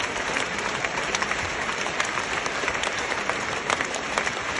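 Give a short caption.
Large audience applauding steadily: dense, even clapping of many hands, with individual sharp claps standing out.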